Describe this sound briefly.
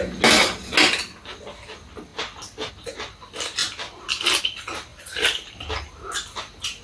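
Mouth sounds of eating: chewing, lip-smacking and slurping from spoons, with clicks of a spoon and chopsticks against bowls and a metal tray.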